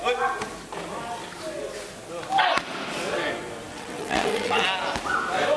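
Strikes landing on handheld Muay Thai pads, with one sharp smack about two and a half seconds in, among voices.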